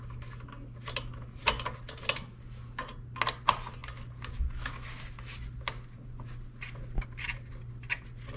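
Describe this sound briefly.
Phillips screwdriver turning out the metal mounting screws of a CPU cooler: irregular light metallic clicks and taps, with a few louder clicks, over a steady low hum.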